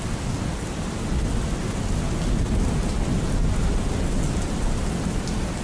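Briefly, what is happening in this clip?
Steady rain falling, with thunder rumbling low underneath.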